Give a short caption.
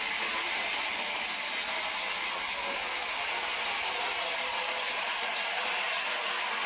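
Large stationary band saw running and ripping a thick wooden plank: a steady noise of the blade cutting through the wood, mostly high-pitched.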